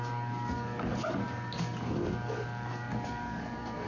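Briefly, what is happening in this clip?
Steady electrical hum, a low drone with higher overtones above it.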